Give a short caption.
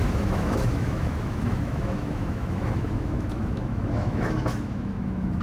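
Mercedes-AMG GT R's twin-turbo V8 through an aftermarket valved catback exhaust and catless downpipe. Two quick revs come first.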